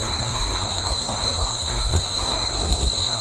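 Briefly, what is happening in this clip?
Insect chorus in a meadow, a steady high-pitched trill that never breaks, over a low rumble.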